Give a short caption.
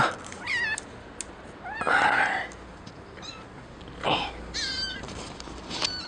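A kitten mewing over and over: short, high-pitched, wavering mews, about seven of them. A few sharp clicks fall between them.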